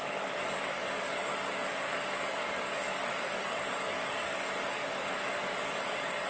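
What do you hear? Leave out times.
Metal lathe running steadily with a bronze tube spinning in the chuck: a loud, even whir with a high whine.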